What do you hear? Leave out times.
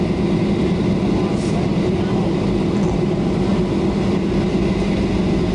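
Cabin noise inside a Boeing 737-800 taxiing after landing: a steady, loud hum from its CFM56 engines at low thrust, mixed with rumble from the wheels on the runway.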